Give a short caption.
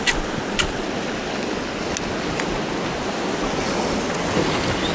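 Ocean surf washing against shore rocks, with wind on the microphone, and a scattering of sharp clicks.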